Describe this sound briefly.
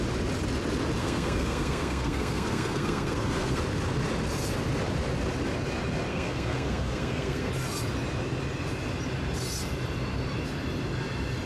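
Freight train of autorack cars rolling past close by, a steady loud rumble and clatter of steel wheels on the rails, broken by a few brief high-pitched bursts.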